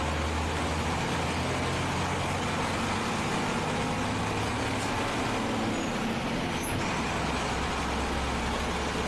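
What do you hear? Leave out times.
Mercedes-Benz city bus diesel engine running, its pitch rising and falling repeatedly as it pulls.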